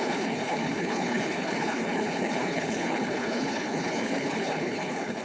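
Gas blowtorch flame hissing steadily as it heats the joint for silver brazing; the hiss fades out near the end.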